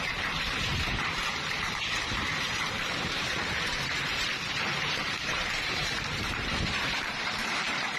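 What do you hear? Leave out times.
Heavy rain mixed with hail pelting down: a steady, dense hiss made of countless small impacts.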